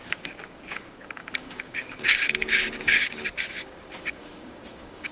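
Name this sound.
handling noise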